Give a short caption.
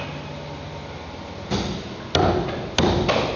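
A heavy butcher's cleaver chopping raw bone-in mutton on a thick wooden chopping block.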